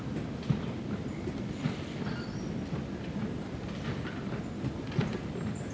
Terminal, Perth Airport WA, Australia - Baggage Claim Conveyor Belt - No Baggage.
An empty baggage carousel, with a man standing nearby. I moved away once he started talking.